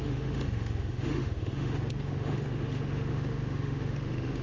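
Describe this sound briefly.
Honda ATC 200M three-wheeler's single-cylinder four-stroke engine running steadily while being ridden, heard from the rider's seat.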